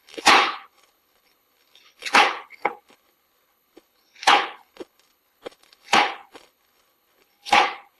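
A German stainless-steel chef's knife slicing down through an onion and hitting the cutting board, five cuts about a second and a half to two seconds apart, each a sharp knock with a brief tail.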